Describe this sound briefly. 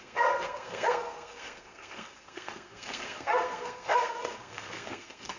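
Hunting dogs baying at a wild boar: two pairs of long barks.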